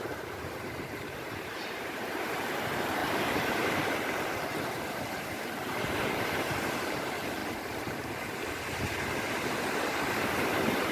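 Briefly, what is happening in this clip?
Sea surf breaking and water washing around a person's legs as they wade through shallow waves, with wind buffeting the microphone.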